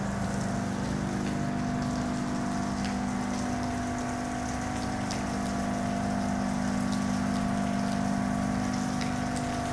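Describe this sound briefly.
Steady machinery hum from the dry dock, with several even tones under a hiss, and scattered light ticks throughout.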